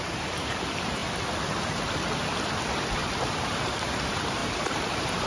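Steady rush of a rain-swollen, muddy creek in flood, its water running high over rocks and across the trail.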